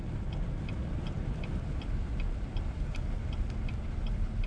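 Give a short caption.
Road noise inside a moving car on a snow-covered highway: a steady low rumble of tyres and engine.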